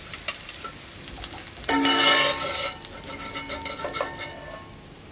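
Sausage pieces sizzling in hot olive oil in a frying pan while a wire-mesh skimmer scoops them out, scraping and clicking against the pan. A louder ringing knock comes about one and a half seconds in, and the sizzle is quieter near the end.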